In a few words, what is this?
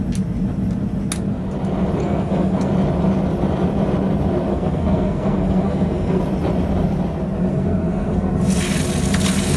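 blacksmith hammer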